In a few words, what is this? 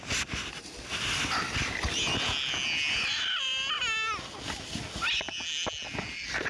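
crying child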